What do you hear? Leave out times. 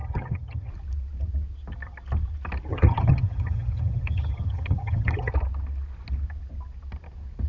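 Kayak being paddled with a double-bladed paddle: irregular splashes of the blades in the water and knocks against the hull, over a steady low rumble.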